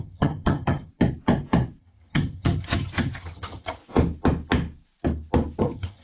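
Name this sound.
wood knocking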